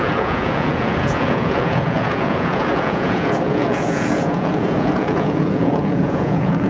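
General Dynamics F-111's twin Pratt & Whitney TF30 turbofans running in afterburner during a dump-and-burn pass, the dumped fuel burning behind the jet: a loud, steady jet noise.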